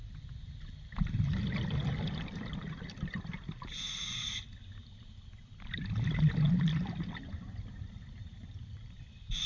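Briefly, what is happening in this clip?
Scuba diver breathing underwater through a regulator: a short hissing inhale.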